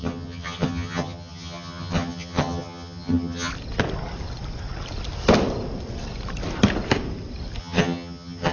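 Water sloshing in a large pot stirred with a wooden pole, with irregular knocks and thuds from work going on around it, about ten in all, the loudest about five and a half seconds in.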